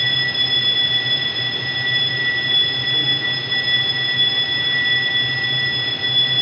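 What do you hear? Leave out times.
Fire alarm sounding one steady, unbroken high-pitched tone, set off during testing and cleaning of a ceiling smoke detector.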